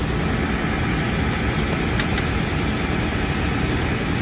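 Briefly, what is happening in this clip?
Fire engine's diesel engine running steadily at idle, a constant low drone.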